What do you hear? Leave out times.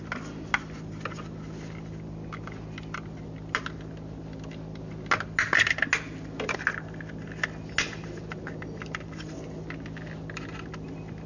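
Small pocket screwdriver prying at the plastic housing of an airbag clock spring and its wiring-harness connector: scattered sharp plastic clicks and taps.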